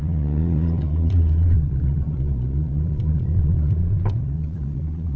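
Car engine and road rumble heard from inside the cabin while driving. The engine rises in pitch as the car speeds up about half a second in. Two sharp clicks come near the end.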